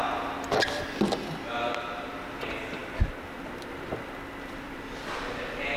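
Ferrari 458 Italia door being opened by its handle: a few sharp clicks and knocks from the handle and latch about half a second in, and a low thud about three seconds in as the door swings out.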